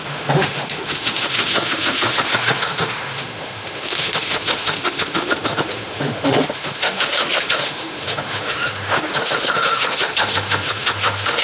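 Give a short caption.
Scissors cutting through pattern paper: a long series of faint, crisp snips with paper rustling between them.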